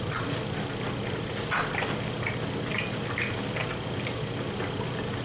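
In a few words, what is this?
food on plate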